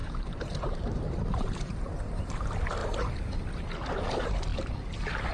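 Wind buffeting the microphone with a steady low rumble, while a hooked fish splashes and thrashes at the water's surface in irregular bursts, most of them in the second half.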